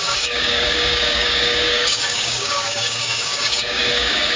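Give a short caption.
Table saw ripping curly maple boards: the blade cutting through the wood alternates with the blade spinning freely between passes, with a steady motor tone.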